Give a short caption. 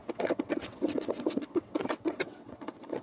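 Hand ratchet clicking in quick runs while undoing 10 mm plastic nuts on an underbody panel.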